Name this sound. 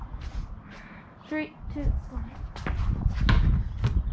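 children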